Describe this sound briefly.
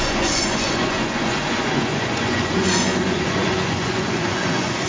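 Freight train rolling on the rails, steel wheels squealing against the rail over a steady running noise.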